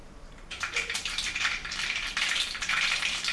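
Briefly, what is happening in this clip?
Mustard and fenugreek seeds spluttering and crackling in hot wood-pressed oil in an aluminium kadai, the tempering stage of a gravy.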